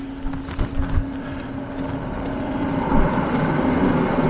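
Inside a parked hybrid car: a few sharp clicks and knocks of the driver working the controls over a steady low hum. About three seconds in, a rushing, fan-like noise rises and holds.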